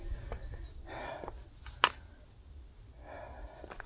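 A person breathing, with two audible breaths about a second in and near the end, and a few sharp clicks, the loudest about two seconds in.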